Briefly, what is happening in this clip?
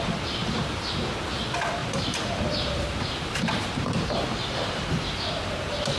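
Scattered clicks and light knocks of hands working on hoses and connectors in a car's engine bay.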